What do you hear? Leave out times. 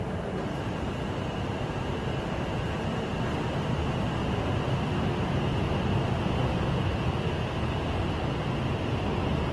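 E8 series Shinkansen train pulling away from a standstill and picking up speed, its running noise growing steadily louder as the cars roll past.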